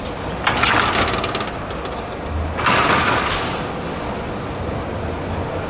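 Metro station ticket barrier gates sliding open and shut: two short hissing bursts about two seconds apart, over a steady low rumble.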